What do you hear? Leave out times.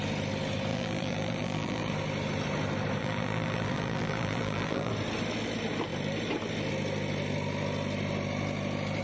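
Heavy diesel engine of a working machine running steadily, its speed stepping up and down a few times.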